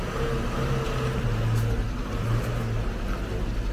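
GAZ-24 Volga's engine running at low revs, a steady low hum.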